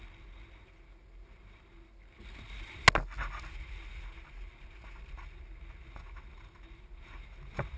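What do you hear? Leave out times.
Ocean water lapping and sloshing against a plastic sit-on-top kayak hull, a steady low wash.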